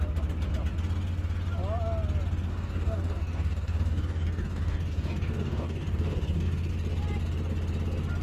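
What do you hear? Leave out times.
A wooden river boat's engine running steadily under way, a low, even drone throughout.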